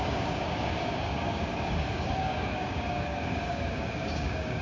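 Interior of an SMRT CT251 metro train running through a tunnel: a steady rumble of wheels and running gear with a faint steady whine above it.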